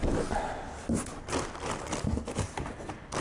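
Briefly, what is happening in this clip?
Clear plastic packaging bag crinkling and rustling in irregular bursts, with a few sharp knocks, as a plastic-wrapped vacuum part is pulled out of a cardboard box.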